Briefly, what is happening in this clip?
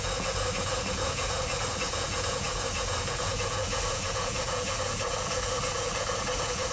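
Jensen live steam engine with a #20 cylinder on a 3-inch boiler running under steam.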